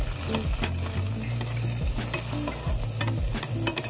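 Chopped vegetables sizzling as they fry in a hot non-stick pan, with a spoon stirring them and tapping and scraping the pan many times.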